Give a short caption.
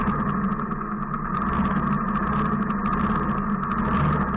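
Motorcycle engine running steadily at low speed and idling, with scattered short clicks and knocks.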